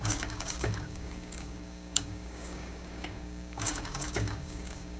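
Juki LS1341 industrial cylinder-arm sewing machine stitching very slowly through layered canvas and binding: two short runs of a few stitches, about half a second in and again about four seconds in, each with a faint motor whine, over a steady low hum.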